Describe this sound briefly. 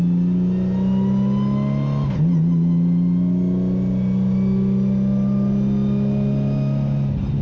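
Renault Mégane Trophy race car's 3.5-litre V6 accelerating hard, its note rising.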